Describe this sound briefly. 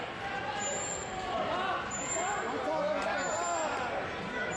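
Indistinct overlapping voices of spectators and coaches talking and calling out in the background.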